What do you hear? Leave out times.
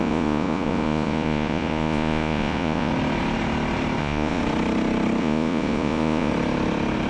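KTM motorcycle engine running under way. Its pitch climbs and drops again and again as the throttle opens and closes and the gears change.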